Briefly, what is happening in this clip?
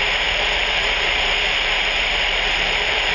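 Loud, steady rush of airflow over the microphone of a camera mounted outside the Sonex light aircraft in flight, with the drone of its VW-based engine underneath.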